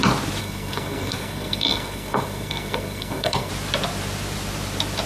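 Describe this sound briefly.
Light, irregular clicks and taps of a metal loom hook against the plastic pegs of a Rainbow Loom as rubber bands are lifted and looped over.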